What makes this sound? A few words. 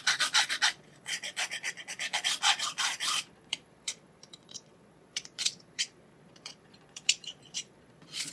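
hand tools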